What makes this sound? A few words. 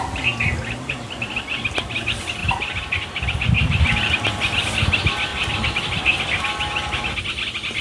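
bird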